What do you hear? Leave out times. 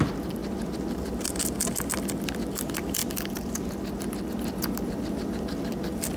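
Guinea pig chewing crisp romaine lettuce: quick runs of crunchy bites that come in several bursts with pauses between them.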